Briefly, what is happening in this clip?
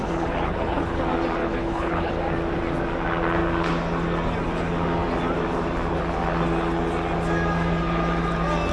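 A steady engine drone keeps up under the voices and shouts of a large crowd.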